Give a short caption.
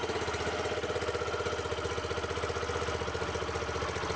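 Yamaha YBR 125's single-cylinder four-stroke engine idling steadily through its standard factory exhaust. In the last part there are a few short blips of the throttle, each a quick rise and fall in pitch.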